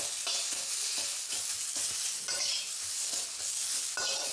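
Vegetables sizzling in a very hot wok while a metal wok spatula scrapes and tosses them. Several scraping strokes stand out above the steady sizzle.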